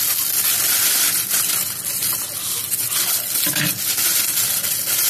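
Plastic roasting sleeve crinkling and rustling as its gathered end is twisted and tied by hand, with one sharper snap about two-thirds of the way in.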